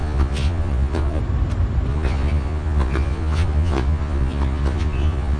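Tennis balls struck by rackets and bouncing on a hard court: a series of sharp pops, the loudest about a second in, over a steady low background rumble.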